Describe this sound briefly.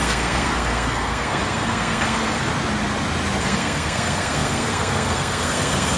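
Scania N94UB city bus with a Castrosua Versus body: its diesel engine runs steadily as the bus passes close by and pulls away.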